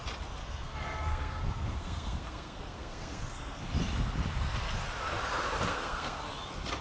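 Radio-controlled cars racing round an asphalt track, their motors whining up and down as they speed up and slow. Wind buffets the microphone, and a brief steady tone sounds about a second in.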